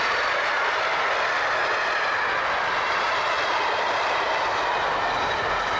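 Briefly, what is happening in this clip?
Freight train of container and tank-container wagons rolling past close by, a loud steady rolling noise of wheels on rail with faint high wavering tones from the wheels.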